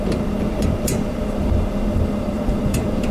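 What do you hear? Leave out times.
Small metal clicks of a nut being threaded by hand onto a bolt through the ledge of a metal bed frame.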